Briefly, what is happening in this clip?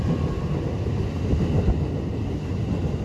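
Freight train running on the rails: a steady, loud rumble of wheels and cars.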